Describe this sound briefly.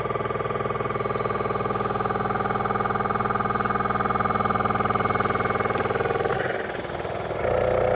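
O2 Concepts OxLife Independence oxygen concentrator running off room air: a loud, steady compressor hum, the noisy machine that ran all night.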